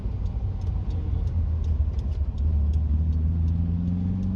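1975 Volkswagen Type 2 camper van's air-cooled flat-four engine running under way, heard from inside the cab. From about halfway its hum gets a little louder and rises steadily in pitch as the van picks up speed.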